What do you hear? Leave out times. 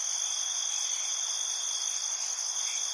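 Steady chorus of crickets and other insects: continuous high-pitched trilling, with faint short ticks in small groups throughout.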